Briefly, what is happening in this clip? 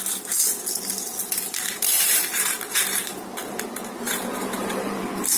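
Small decorative stones rattling and clicking as they are scattered by hand over a glue-coated tin can and spill onto a plastic cutting mat, with several louder bursts of clatter.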